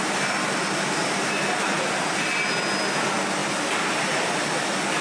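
Automatic chocolate pillow packing machine and its feed conveyor running, a steady mechanical whir without a clear beat.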